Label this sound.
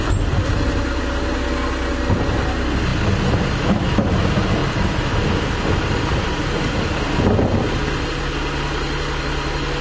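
truck engine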